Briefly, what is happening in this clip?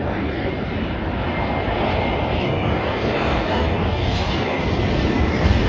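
Spirit Airlines Airbus A320-family jetliner landing.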